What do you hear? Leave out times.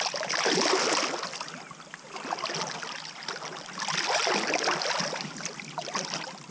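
Splashing and sloshing in shallow river water around a hooked carp being landed by hand.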